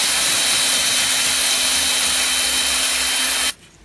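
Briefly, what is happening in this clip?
Cordless drill clamped in a bench vise, spinning a sanding drum.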